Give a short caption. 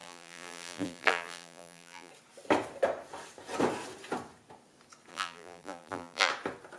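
Scattered clicks, taps and light clatter of a plastic headlight assembly being handled as a bulb and rubber dust cap are fitted into its housing and the headlight is set into the car's front end.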